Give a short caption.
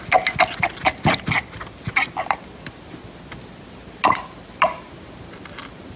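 Black ink poured from an upturned refill bottle into an ink tank's refill hole, giving an irregular run of small gurgling pops and clicks. They come in two bunches with a lull between them.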